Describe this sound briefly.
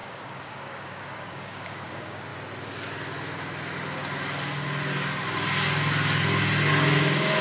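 Scattered metallic clicks and clinks of a wrench and a steel crank puller being worked into a bicycle crank arm.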